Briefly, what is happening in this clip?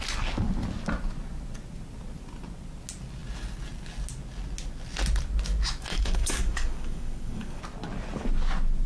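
Scattered clicks, taps and rustles of hands stripping old tape and a crusty foam grip off a bicycle's drop handlebars, with cables and brake levers knocking against the bars.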